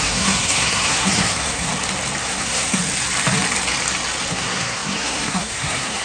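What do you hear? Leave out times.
Tomato and onion sauce sizzling in a frying pan while it is stirred with a wooden spoon.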